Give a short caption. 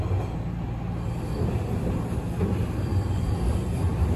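Toronto Rocket subway train heard from inside the car while running through a tunnel.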